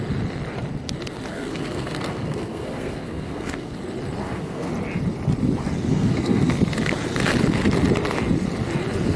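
Wind buffeting the microphone over the rolling noise of an electric unicycle riding on wet pavement. It grows louder from about five seconds in.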